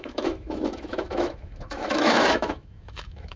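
Handling noise from an aircraft engine cowling panel: a run of irregular rattling clicks and knocks, then a louder scrape about two seconds in that lasts about a second.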